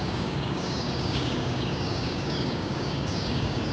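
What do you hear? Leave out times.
Construction noise.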